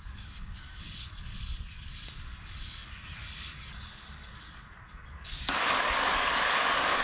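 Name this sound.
camp stove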